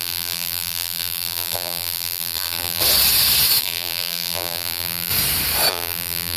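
Thin potato sticks deep-frying in hot oil in a wok, a steady sizzle that slowly dies down, the sign that the moisture is cooking out and the chips are nearly done. A perforated steel skimmer clinks against the pan a few times.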